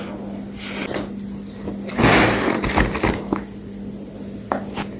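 Thick paper pages of a handmade junk journal rustling and flapping as it is leafed through, with a short swish about two seconds in and a few light clicks and taps from the pages and embellishments. A faint steady hum runs underneath.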